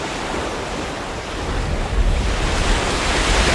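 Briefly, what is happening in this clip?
Sea surf.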